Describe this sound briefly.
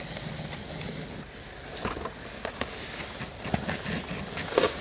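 HO-scale model railroad flat car, carrying a camera and pushed by hand, rolling along the track: a steady low rumble of wheels on the rails with scattered clicks and knocks.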